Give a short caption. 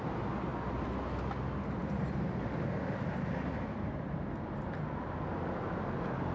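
Street traffic: cars passing one after another, the noise swelling and fading several times over a steady engine hum, with a few sharp clicks.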